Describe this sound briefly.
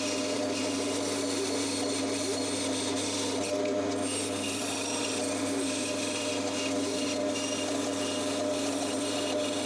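Bandsaw running steadily and cutting a letter shape out of a wooden block: a constant motor hum under the hiss of the blade through the wood.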